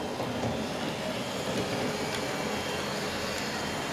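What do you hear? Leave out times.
H0-scale model train, a red SBB Re 4/4 II model locomotive hauling a string of box wagons, running along the layout's track: a steady rumble of metal wheels on rails with scattered light clicks.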